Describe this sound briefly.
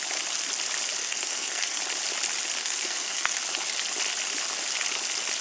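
A spring-fed drip waterfall on a travertine cliff: many thin streams and separate drops falling onto mossy rock and shallow water, a steady gentle murmur and patter.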